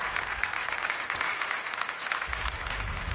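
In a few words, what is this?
applause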